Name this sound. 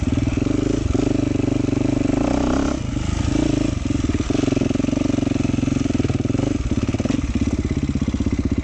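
dirt bike engine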